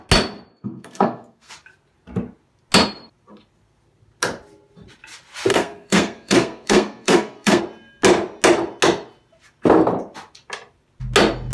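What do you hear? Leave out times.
Hammer striking the steel head of a nail-pulling pliers to drive its jaws under old nails in a weathered board: quick runs of sharp metal-on-metal strikes, some with a short ring, separated by pauses.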